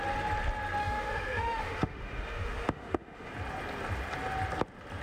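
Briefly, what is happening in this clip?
Distant fireworks going off over a lake: a series of sharp bangs, about ten in all, irregularly spaced and some in quick clusters.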